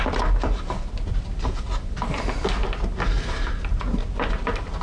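Irregular light clicks and taps of hands handling a Homelite chainsaw's plastic housing, with a screwdriver.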